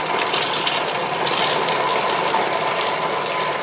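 Thermomix TM6 blade chopping raw carrots and the other salad ingredients at speed 5 in its stainless steel bowl: a steady whir with a faint steady whine.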